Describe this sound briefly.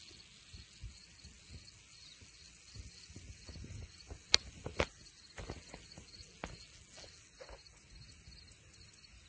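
Distant high-pitched whine of a Torpedo .19 glow engine at full power on a free-flight model climbing away. The whine grows gradually louder.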